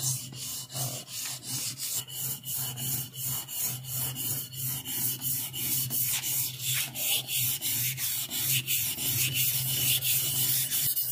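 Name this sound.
whetstone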